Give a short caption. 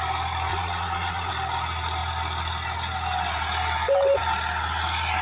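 Ford 3610 tractor's three-cylinder diesel engine running steadily under load, pulling an 11-tine cultivator through ploughed soil.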